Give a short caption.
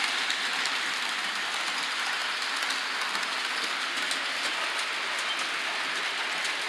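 Model train running along its track: a steady rolling noise from the locomotive's small motor and the wheels on the rails.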